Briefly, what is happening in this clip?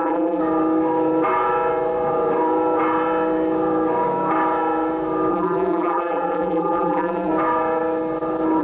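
Church bells ringing.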